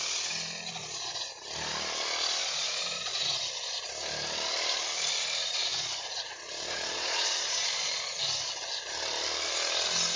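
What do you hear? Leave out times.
Backpack brush cutter's small petrol engine running at high speed while its metal blade cuts green fodder.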